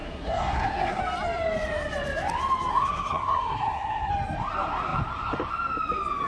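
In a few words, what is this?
siren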